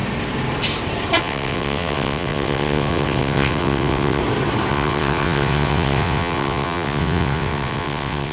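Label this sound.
truck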